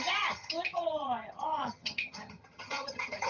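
Stainless steel dog bowls clanking and rattling on the floor as a dog noses an object into them, starting with a sharp clank and going on in irregular knocks and scrapes.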